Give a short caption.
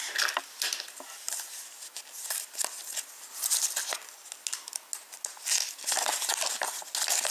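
A paper instruction leaflet being handled and unfolded close to the microphone: dense, irregular crinkling and crackling of paper.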